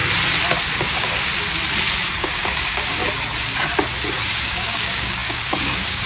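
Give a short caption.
Whole fish sizzling in oil on a flat stone griddle, with a metal spatula scraping and tapping as the cook turns them.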